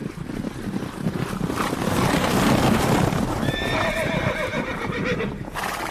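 A galloping horse's hoofbeats swell up, and a long, wavering horse whinny comes in on top of them about three and a half seconds in. The whole sound cuts off abruptly at the end.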